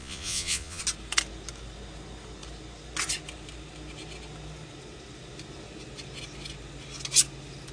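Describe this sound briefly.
Yarn and a crocheted amigurumi piece being handled and stitched: faint rubbing and scratching, with a few sharp clicks.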